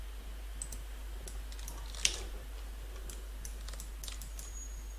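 Scattered clicks of a computer mouse and keyboard as Blender is operated, a dozen or so short taps at an uneven pace, over a steady low hum.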